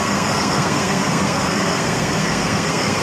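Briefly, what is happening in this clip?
Hydroelectric turbine and generator set running: a steady, unbroken machine drone with faint high whining tones over it.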